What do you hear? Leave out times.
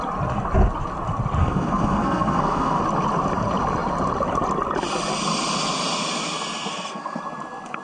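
Scuba regulator breathing underwater.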